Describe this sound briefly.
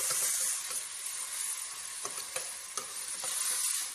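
Chopped onion, garlic and green pepper sizzling in hot oil in a stainless steel pot while a metal spoon stirs them, clicking and scraping against the pot.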